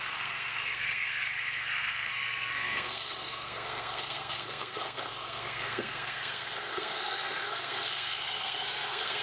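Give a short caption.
Industrial gutter vacuum running steadily and drawing air through its corrugated hose. The rush of air at the nozzle swells and eases a few times as the nozzle is worked into gaps.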